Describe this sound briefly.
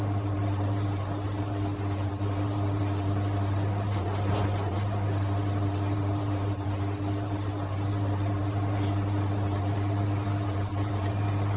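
Front-loading washing machine running on its normal 220 V supply with the drum turning: a steady low motor hum with a few fainter steady higher tones, its pitch unchanging.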